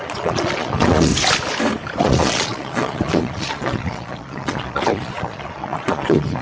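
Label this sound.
water splashing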